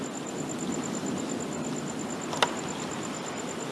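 Low, steady rumble of an erupting volcano and its lava flow, with an insect's high chirp pulsing rapidly and evenly over it. A single sharp crack about two and a half seconds in.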